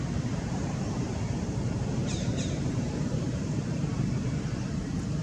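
Steady low outdoor rumble with two short, high-pitched chirps about two seconds in.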